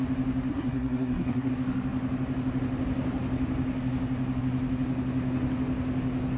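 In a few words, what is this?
ship horn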